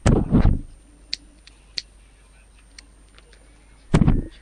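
A few loud thumps, two early on close together and one near the end, with two sharp clicks and a faint tick between them.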